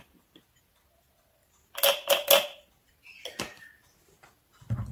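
A plastic sunflower-oil bottle clicking and crackling as it is handled and tipped to pour oil onto a plate. There is a cluster of sharp clicks about two seconds in and a dull knock near the end.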